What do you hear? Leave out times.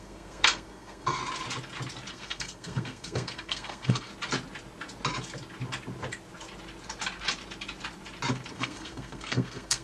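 Irregular clicks, clinks and short scrapes of hands and a tool working on a Radiotehnika U-101 stereo amplifier's metal front panel and chassis, as the panel is taken off to reach the worn volume potentiometer.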